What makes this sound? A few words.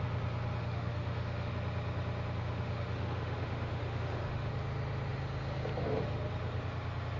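tractor engine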